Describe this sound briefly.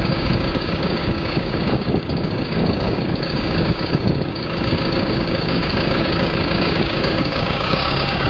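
2008 John Deere 6430 tractor's 4.5-litre four-cylinder diesel engine running steadily.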